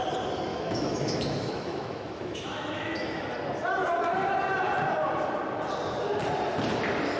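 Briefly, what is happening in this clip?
Indoor futsal play in an echoing sports hall: the ball is kicked and bounces on the wooden floor again and again, and players shout across the court.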